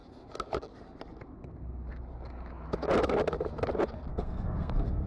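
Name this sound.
plastic bag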